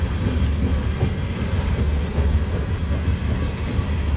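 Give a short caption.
Empty steel coal hopper cars rolling past on the rails: a steady low rumble of wheels on track.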